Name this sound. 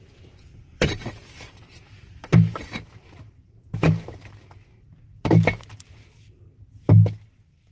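impacts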